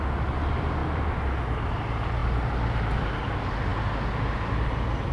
Drottning Christinas väg, Uppsala, Sweden - Uppsala Slott hill at night
A windy night on the hill in front of the Uppsala Castle. Cars driving below. Gravel sounds.
Recorded with Zoom H2n, 2ch stereo, deadcat on, held in hand.
15 February 2019